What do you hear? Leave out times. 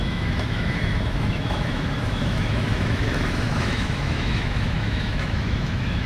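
Steady outdoor background noise on an open cricket ground: a continuous low rumble with faint far-off voices and a few faint clicks.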